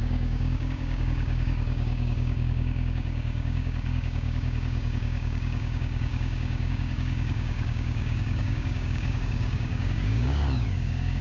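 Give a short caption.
Motor vehicle engine running under way.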